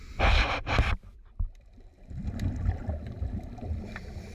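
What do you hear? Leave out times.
Underwater sound of a diver's breathing.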